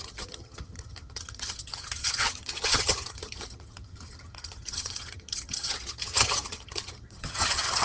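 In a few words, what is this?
foil wrapper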